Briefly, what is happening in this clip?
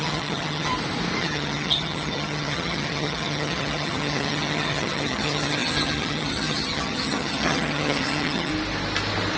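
Mixed traffic on a steep hairpin climb: heavy trucks, buses and motorcycles running steadily in low gear.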